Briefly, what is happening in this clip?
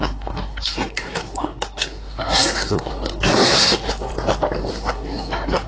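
Close-miked eating of spicy fire-chicken noodles.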